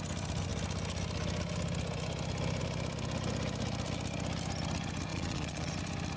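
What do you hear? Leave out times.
Kubota K75 two-wheel hand tractor's engine running steadily under load as it drives its rotary tiller through dry soil.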